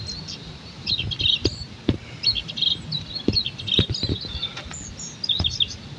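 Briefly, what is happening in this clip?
Small birds chirping and twittering.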